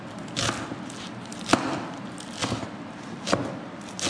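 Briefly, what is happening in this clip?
Large kitchen knife chopping a pile of gotu kola (pennywort) leaves on a wooden cutting board, each stroke a sharp knock of the blade through the leaves onto the wood.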